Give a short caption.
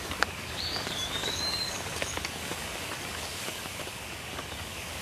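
Light rain.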